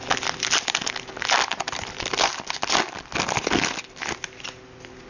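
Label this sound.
foil wrapper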